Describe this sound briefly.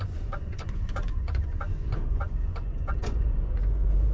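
Cab of a DAF truck on the move: the diesel engine and road noise make a steady low rumble.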